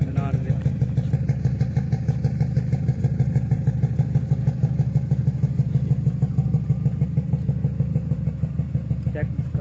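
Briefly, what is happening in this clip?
Car engine running steadily at idle, a low, even throb.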